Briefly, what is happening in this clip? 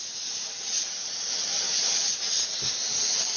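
Pressure cooker whistle: steam jetting out with a loud, high hiss that pulses a little.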